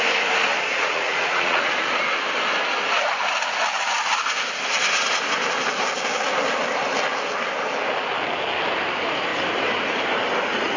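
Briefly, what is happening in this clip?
Loud, steady jet roar of US Navy Blue Angels F/A-18 Hornet fighter jets in flight.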